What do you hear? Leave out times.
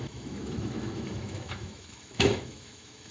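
A tray of chestnuts scraping into an oven.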